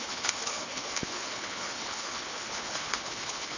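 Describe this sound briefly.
Golden hamster chewing a flat-horn hissing cockroach, with irregular sharp crunches and clicks as its teeth break the roach's hard shell.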